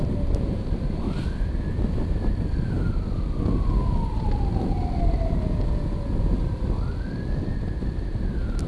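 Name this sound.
siren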